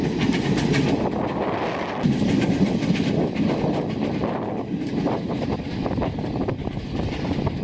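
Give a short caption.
Coach of the 1855 Fairy Queen steam train running, with a steady rumble and clickety-clack of wheels over rail joints.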